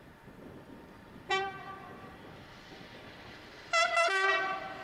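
Two-tone horn of an SNCF BB 25150-class electric locomotive (BB 25188) approaching with a container freight train: one short toot about one and a half seconds in, then a louder, longer blast sounding both notes about four seconds in.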